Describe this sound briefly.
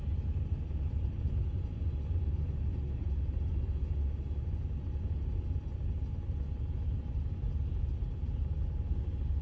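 Freight train of tank cars rolling steadily past a level crossing, heard from inside a stopped car as an unbroken low rumble.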